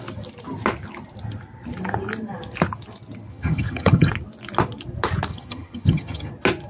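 Spoon stirring creamy macaroni salad in a container: soft, wet squelching of the coated pasta with several sharp clicks of the spoon against the container's side.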